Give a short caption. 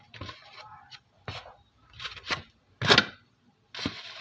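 Fingers working food in a styrofoam rice box: a string of short scrapes and rustles.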